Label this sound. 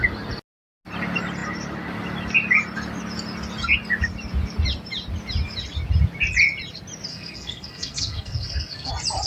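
birds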